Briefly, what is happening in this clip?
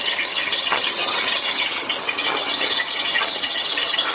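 Stir-frying in a hot wok: oil sizzling steadily, with frequent clicks and knocks of the spatula against the wok.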